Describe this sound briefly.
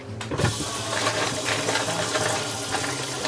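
Kitchen tap water running into a plastic colander of peeled garlic cloves and shallots as they are rinsed.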